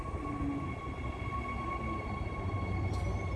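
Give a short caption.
Transperth B-series electric multiple-unit train moving past along the platform: a steady electric whine from the traction equipment over the rumble of wheels on the rails.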